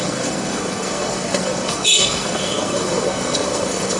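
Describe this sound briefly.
Outdoor crowd murmur and street noise around a car, with a steady low hum.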